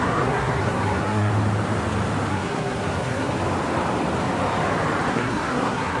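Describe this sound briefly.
Steady road traffic noise with an engine idling.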